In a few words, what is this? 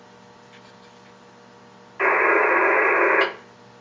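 radio static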